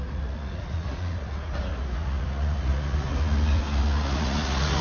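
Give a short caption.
Road traffic passing close by: a low engine hum that grows louder.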